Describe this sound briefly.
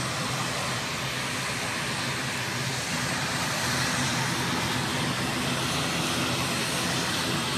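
Turboprop airliner's engines running steadily.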